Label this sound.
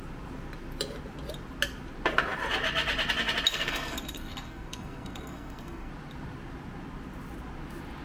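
jar lid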